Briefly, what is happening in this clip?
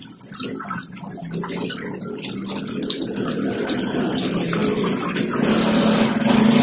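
Water splashing as it is poured from a plastic dipper over a wet Shih Tzu puppy during a bath. Scattered splashes and drips come first.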